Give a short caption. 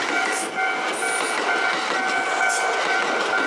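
Kintetsu 2610-series train running past close by.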